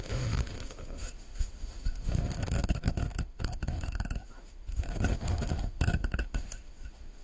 Sound effects > Objects / House appliances
Squeezing-glass-with-fingers
A stereo recording of squeezing an empty glass with my fingers that I've made in order to create some surface/texture sound with a bit of tension for a horror short I'm making. Recorded with Zoom H5.
fingers, squeeze, surface